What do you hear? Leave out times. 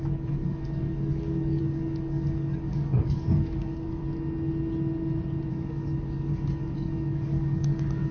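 Airliner cabin noise while taxiing: a steady drone of the jet engines and cabin air with a low rumble.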